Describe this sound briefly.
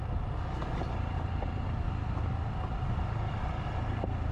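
Motorcycle engine running steadily on the move, with constant road and wind noise.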